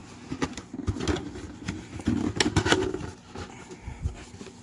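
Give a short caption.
Cardboard retail box being opened by hand.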